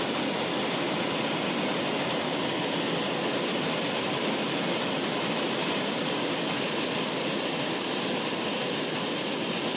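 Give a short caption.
Steady cabin noise of a Learjet descending on approach: the whine and rush of its jet engines and the air streaming past the fuselage, heard from inside the cabin.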